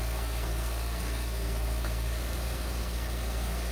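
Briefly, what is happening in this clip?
Toyota GR86's flat-four engine idling steadily, heard at the exhaust tailpipe.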